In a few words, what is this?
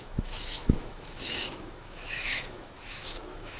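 razor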